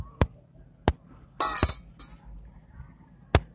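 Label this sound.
dog bowl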